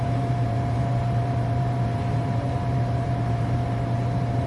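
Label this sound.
hum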